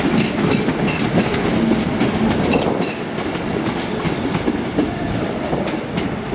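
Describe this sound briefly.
A train running past.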